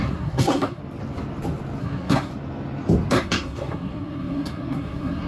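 A cat scrambling and jumping about a cat tower while going after a wand toy: a few sharp knocks and taps, one about half a second in and a quick cluster around three seconds in.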